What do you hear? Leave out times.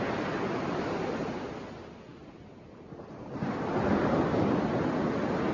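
Surf washing onto a sandy beach, a steady rushing noise that swells and eases.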